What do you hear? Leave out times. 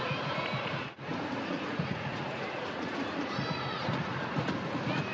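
Stadium crowd ambience.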